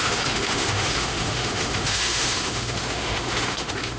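Clam juice pouring from a glass bottle into a hot pan of melted butter and onions: a steady trickling pour, with a louder gush about two seconds in, getting quieter toward the end.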